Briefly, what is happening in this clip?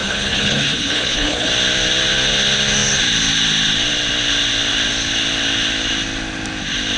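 Yamaha YZ250F dirt bike's four-stroke single-cylinder engine being ridden, revving up and easing off again and again through the gears, with a steady rush of wind over the helmet-camera microphone.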